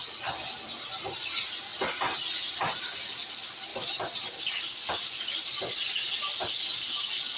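Hamburger patties sizzling in a frying pan, a steady hiss, with a metal spatula scraping and tapping against the pan about once a second.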